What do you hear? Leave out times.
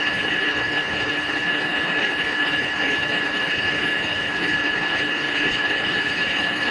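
Steady, unchanging hum with a constant high-pitched whine over a low hiss.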